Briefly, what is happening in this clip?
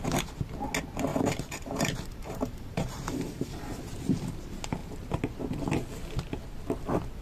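Steel tool scraping and flaking rust off a corroded pocket knife.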